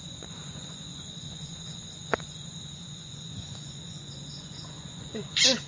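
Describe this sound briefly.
Night insects trilling steadily in high, continuous tones over a low steady hum.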